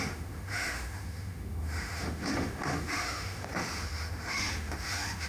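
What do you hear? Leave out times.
Bodies landing on foam mats during aikido throws and breakfalls.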